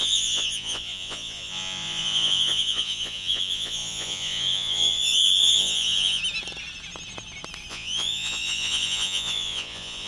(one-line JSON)
{"title": "United States Minor Outlying Islands - Laysan albatross dancing ...", "date": "2012-03-12 19:01:00", "description": "Sand Island ... Midway Atoll ... Laysan albatross dancing ... upwards of eight birds involved ... birds leaving and joining ... lavalier mics either side of a fur covered table tennis bat ... think Jecklin disc ... though much smaller ... background noise ... they were really rocking ...", "latitude": "28.22", "longitude": "-177.38", "altitude": "9", "timezone": "Pacific/Midway"}